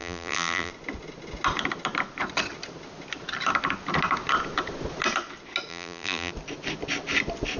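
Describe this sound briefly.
Small metal parts of a Ford Model A distributor's breaker plate being handled and fitted by hand while a spring goes on: irregular light clicks, clinks and brief scraping.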